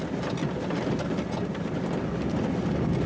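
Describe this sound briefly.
Pickup truck driving over rough ground through tall grass, heard from inside the cab: a loud, steady rumble of engine and tyres, with many sharp knocks and rattles as the truck jolts.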